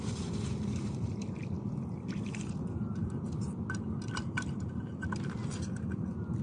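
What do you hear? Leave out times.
Soup being sipped and slurped from bowls, with scattered small clicks and clinks of bowls and utensils, over a steady low rush of background noise.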